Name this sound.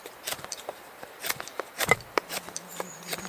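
wood cutting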